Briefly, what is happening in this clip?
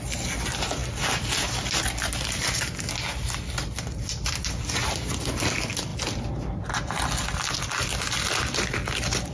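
Blue painter's tape being peeled off a painted brake caliper and crumpled into a ball by hand: irregular crinkling and tearing.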